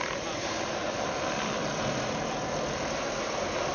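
Hughes 500 helicopter flying low overhead, its rotor and engine running steadily.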